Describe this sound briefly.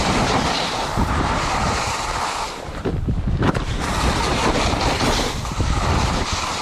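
Skis scraping and carving down firm spring snow, with wind rushing over the microphone at speed.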